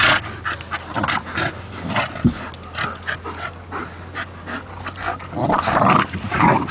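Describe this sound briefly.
A German Shepherd and a Staffordshire Bull Terrier play-fighting in a sand pit.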